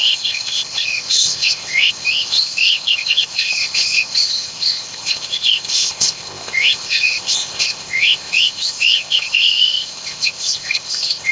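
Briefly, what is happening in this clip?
Forest birdsong: many birds chirping and trilling in quick, overlapping phrases, with a steady high-pitched tone underneath and a faint wash of running water.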